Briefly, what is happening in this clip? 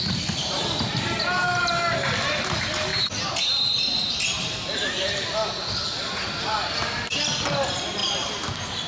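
Basketball bouncing on a hardwood gym floor during play, with voices calling and shouting in the hall.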